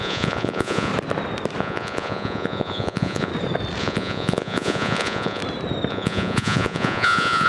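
New Year's Eve fireworks: rockets and firecrackers going off in frequent sharp bangs and crackles, with several thin high whistles falling slightly in pitch, and a louder whistle starting near the end.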